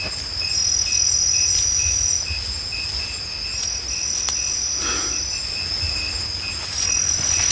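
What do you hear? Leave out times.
Insects calling in the woods: a steady high-pitched shrill.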